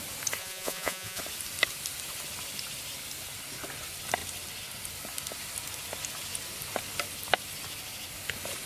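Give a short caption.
Food frying in a pan: a steady sizzle with frequent sharp pops and crackles.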